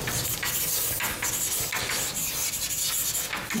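Chalk writing on a blackboard: faint scratches and short taps as a formula is written out.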